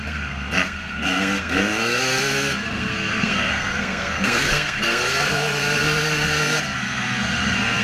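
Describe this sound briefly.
2014 KTM 250 SX two-stroke single-cylinder dirt bike engine under way on a trail, revving up and dropping back again and again as the throttle is worked and gears are changed, its pitch climbing and falling with each burst.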